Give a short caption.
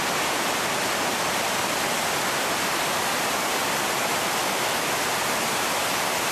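Whitewater rapids rushing: a steady, loud roar of churning river water pouring over ledges and through holes.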